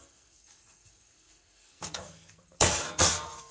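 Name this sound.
hand saw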